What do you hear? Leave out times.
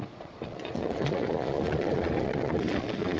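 Golf cart being driven over lawn.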